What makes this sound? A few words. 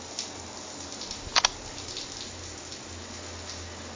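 room tone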